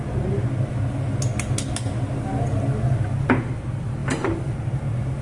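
Whole spices tipped from a marble mortar into a pan of hot oil, with a quick run of sharp clinks and then two knocks of stone and metal as the mortar is handled and set back down. A steady low hum sits underneath.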